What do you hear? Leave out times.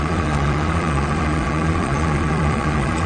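Hitachi hydraulic excavator's diesel engine running steadily while the machine digs, a constant low hum with no breaks.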